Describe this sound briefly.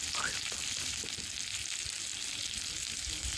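Bacon sizzling in a frying pan: a steady hiss with many quick crackles.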